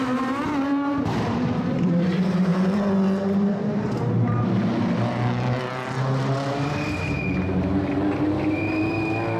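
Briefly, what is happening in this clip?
Rally cars accelerating hard past, one after another, with engine revs climbing and dropping through gear changes and brief tyre squeal.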